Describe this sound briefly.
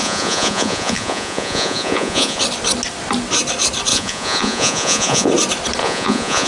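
Hand carving gouge cutting into a wooden figure in short, quick strokes.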